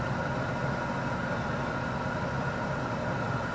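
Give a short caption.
A steady, unchanging hum.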